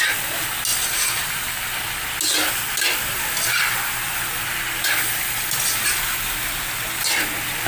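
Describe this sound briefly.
Pork pieces in sauce sizzling in a wok over raised heat while a spatula stirs and scrapes them against the pan.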